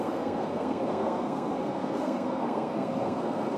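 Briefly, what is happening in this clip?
Metre-gauge car-carrying shuttle train rolling steadily past at close range, its wheels rumbling on the rails with occasional brief high squeaks and clicks.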